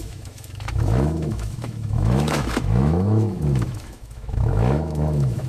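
Turbo Barra-swapped Nissan GU Patrol's engine revving up and falling back in about four throttle bursts as it crawls up a rocky track, with a sharp knock about two and a half seconds in.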